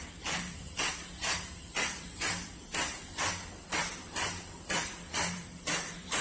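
Air-powered pump vacuuming leftover crude palm oil from a tanker's cargo tank, cycling in a steady beat of about two strokes a second, each stroke a sharp hissing puff of exhausted air. The slow, heavy pace means it is drawing oil rather than running empty.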